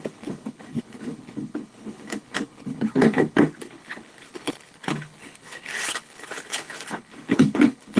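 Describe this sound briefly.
Clicks, knocks and rubbing as a briefcase is opened and packages inside are handled.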